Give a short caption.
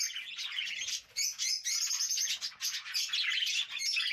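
A flock of budgerigars chattering and warbling: many overlapping chirps and squawky notes in long runs, with a few short lulls.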